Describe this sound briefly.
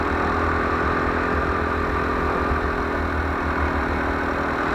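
Go-kart engine running at speed, heard from the kart itself, its pitch rising and falling as the kart accelerates and slows through the corners, over a steady low rumble.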